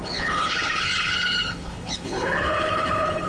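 A young goat bleating twice: a call about half a second in, then a longer bleat near the end that starts with a rising pitch.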